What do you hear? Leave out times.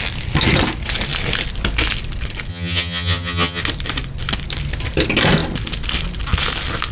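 Paper mail packaging being handled and opened by hand: irregular crinkling and tearing.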